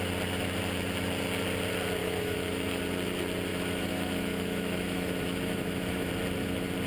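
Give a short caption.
Rotax 503 two-cylinder two-stroke engine of a Quicksilver GT400 ultralight running steadily at full takeoff power, through the takeoff roll and climb-out.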